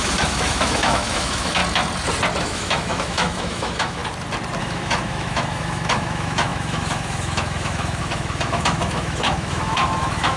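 Ford 3600 tractor engine running steadily while towing a wheat thresher, with sharp, irregular clacks every half second to second and a half from the rig rattling along the road.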